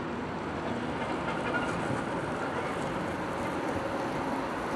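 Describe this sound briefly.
City road traffic.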